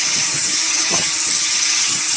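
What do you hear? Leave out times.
Electric angle grinder running steadily with an abrasive disc, grinding rust off a steel hedge shear blade. It makes a continuous whine over a grinding hiss, its pitch wavering slightly as the disc is pressed on the metal.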